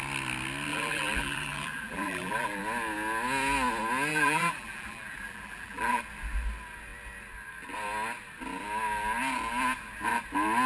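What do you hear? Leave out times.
Onboard sound of a Kawasaki KX125 two-stroke single-cylinder motocross bike's engine, revving up and falling back again and again as the throttle is opened and shut around the track.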